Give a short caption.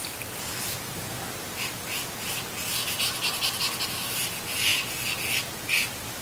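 Blending stump rubbing charcoal into drawing paper.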